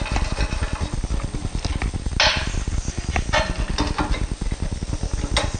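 Bolts and a steel bracket being handled as the bolts are started by hand: a few sharp metallic clicks and knocks, the loudest about two and a half seconds in, over a low rapid flutter.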